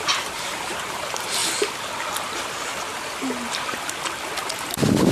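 Steady rush of a shallow rocky stream, with a few faint mouth clicks of chewing. About four and a half seconds in, a loud low rumble breaks in and runs to the end.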